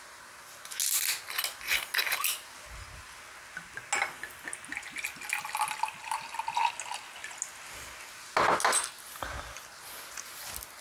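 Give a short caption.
A soju bottle's metal screw cap cracked open with a quick run of sharp clicks.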